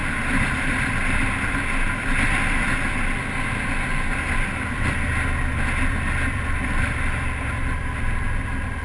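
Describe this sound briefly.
Motorcycle riding downhill, its engine running steadily under wind rushing over the bike-mounted microphone.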